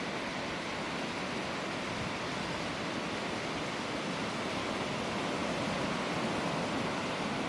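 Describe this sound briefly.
Atlantic surf breaking on a sandy beach.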